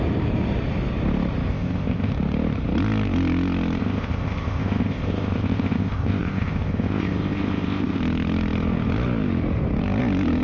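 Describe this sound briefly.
Motocross dirt bike engine being ridden, its pitch rising and falling again and again as the throttle opens and closes and the gears change.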